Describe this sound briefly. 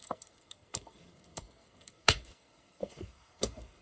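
Hatchet splitting kindling on a wooden chopping block.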